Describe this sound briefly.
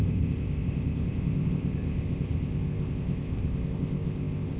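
Airliner cabin noise on descent: the steady rumble of an Airbus A319's IAE V2524-A5 turbofans and rushing air, heard from a window seat.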